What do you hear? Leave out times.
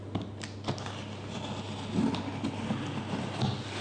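Cardboard shipping boxes being handled and shifted on a wooden table: a few sharp knocks and short scraping, rustling noises at irregular moments.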